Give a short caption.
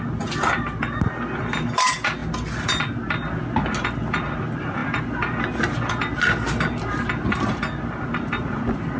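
Irregular clicks and clinks of kitchen utensils and items being handled on a counter, a few sharper knocks among them.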